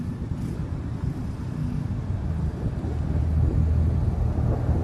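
Low, steady rumble of a running vehicle engine, growing a little louder about halfway through.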